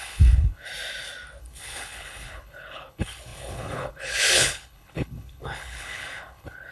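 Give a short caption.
A person breathing and eating close to the microphone.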